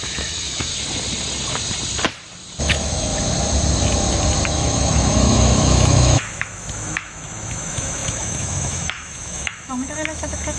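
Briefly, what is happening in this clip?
Insects chirring steadily.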